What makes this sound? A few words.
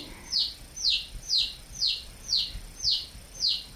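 chick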